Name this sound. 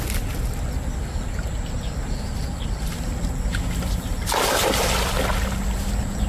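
cast net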